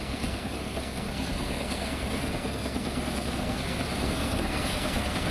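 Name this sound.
windrower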